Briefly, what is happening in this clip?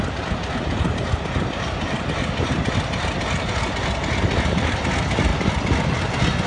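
Pakistan Railways diesel locomotive running steadily as it hauls a passenger train slowly out of the station, its low engine hum over the rumble of the coaches on the rails.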